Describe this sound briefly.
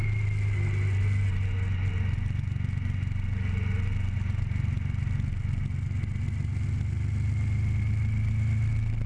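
Motorcycle engine running at a steady cruise, heard from on the bike: an even low drone that holds its pitch, with a faint high whine above it.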